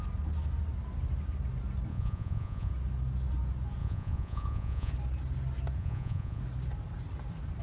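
Kitchen knife making quick small cuts into a raw carrot to shred it, giving scattered light clicks over a steady low rumble.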